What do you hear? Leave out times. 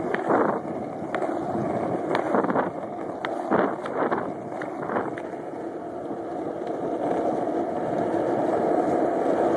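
Skateboard wheels rolling on asphalt: a continuous gritty rumble that builds a little as the board picks up speed.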